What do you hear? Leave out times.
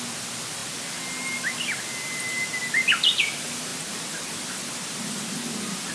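Outdoor ambience.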